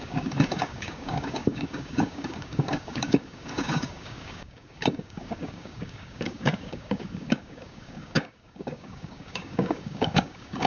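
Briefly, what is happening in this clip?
Old wiring being pulled out of a ceiling fan's metal motor housing.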